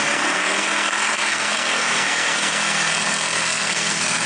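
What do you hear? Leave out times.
Lifted square-body pickup's engine held at high revs as the truck plows through deep mud and water, with a steady hard-working note.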